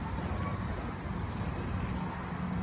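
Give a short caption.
Perodua Kancil engine idling: a steady low hum.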